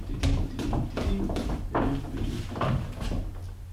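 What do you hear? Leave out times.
Shoes stepping and shuffling on a hardwood floor as two people dance around each other, giving scattered soft knocks, with quiet talk in between over a low steady hum.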